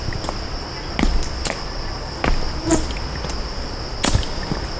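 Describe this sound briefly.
A steady high-pitched insect drone.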